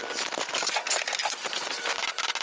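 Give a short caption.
Vinyl seat cover being handled and pulled over the plywood seat base, crinkling and rustling, with many small clicks and knocks of work on the seat. A faint steady hum runs underneath.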